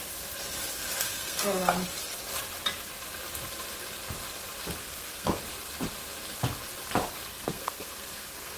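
Cubed pork sizzling and frying in an enameled cast-iron pot over a gas flame, stirred with a wooden spoon at first. In the second half come a series of light knocks and clicks.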